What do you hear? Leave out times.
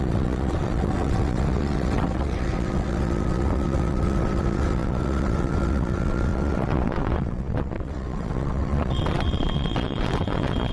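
Vehicle driving along a road: steady engine and road rumble with wind buffeting the microphone.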